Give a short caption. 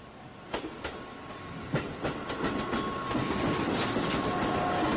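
Electric train passing on the tracks, wheels clacking over rail joints, with a steady whine.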